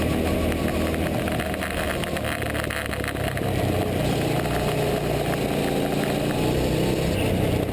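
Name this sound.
go-kart engine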